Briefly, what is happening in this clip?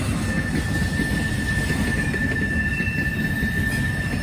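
Norfolk Southern freight train rolling past, a steady rumble of cars on the rails with faint wheel clicks.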